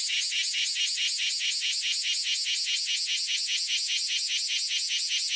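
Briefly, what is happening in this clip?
Bear cicada (Cryptotympana facialis) singing at very close range.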